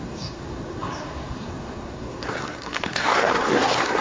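A quiet lake with two faint bird chirps. About halfway in, water starts splashing and sloshing, with knocks, from a paddle working in the water beside an inflatable boat.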